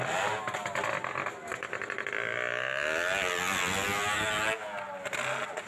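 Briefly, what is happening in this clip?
Motorcycle engines inside a wooden well-of-death drum.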